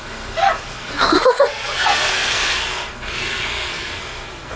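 A person blowing long, steady breaths into the waistband of swish-swish pants to inflate them: an airy hiss starting about two seconds in, with a short break just after three seconds before a second long blow. A brief voice sound about a second in is the loudest part.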